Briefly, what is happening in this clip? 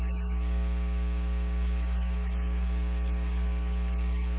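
Steady electrical mains hum in the recording, a low buzz with many overtones that covers everything else.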